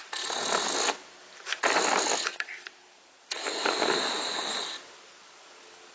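Handling noise from a hand-held camera being moved about: three bursts of rustling with small clicks, separated by short pauses. From about four and a half seconds in there is only quiet room tone.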